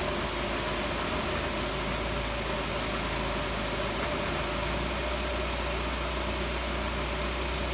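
Car engine idling steadily at about 900 RPM, its two-barrel carburetor's idle mixture just set for maximum manifold vacuum (about 20 inHg).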